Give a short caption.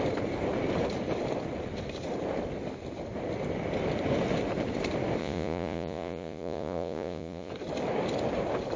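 Mountain bike riding down a dry dirt singletrack strewn with leaves.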